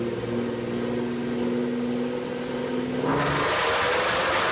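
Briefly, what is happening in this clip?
A supercharged 3.7-litre V6 in a 2011 Mustang, with long-tube headers and a Borla exhaust, runs on a chassis dyno.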